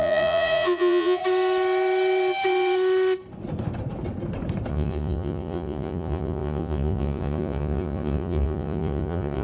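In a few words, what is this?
steam whistle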